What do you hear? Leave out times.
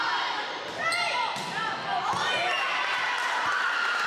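Volleyball being hit and bouncing on a hardwood gym floor, mixed with players' shouted calls and spectators' chatter echoing in a large gym.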